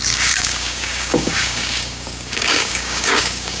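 A handful of short, sharp crunches spaced a second or so apart: crisp cereal flakes being crunched, the noise that wakes the sleepers. Under them a faint steady hum.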